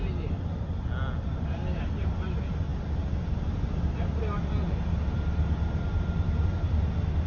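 Steady low drone of a sleeper coach's engine and tyres on the highway, heard from inside the moving bus. Faint voices come through over it now and then.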